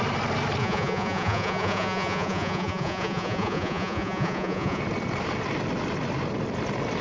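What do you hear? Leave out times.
Military helicopter rotors and turbine engines running loudly.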